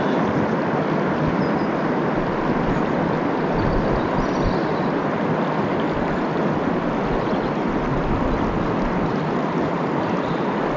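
Steady, even rush of a river's current flowing past, the river running high after rain.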